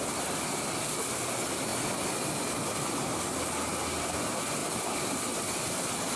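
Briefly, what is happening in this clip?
High-pressure washer jet spraying water onto a truck's metal guard rails, fuel tank and tyres: a loud, steady hiss of spray with a faint high whine.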